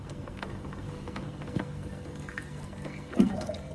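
Water running from a water dispenser's tap into a drinking glass as it fills, with a brief louder sound about three and a half seconds in.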